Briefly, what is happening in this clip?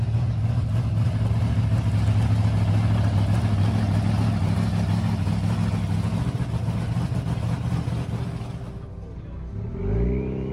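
A monster truck's engine running loudly and steadily with a deep, rough note.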